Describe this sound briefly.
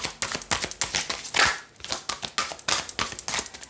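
An oracle card deck being shuffled by hand.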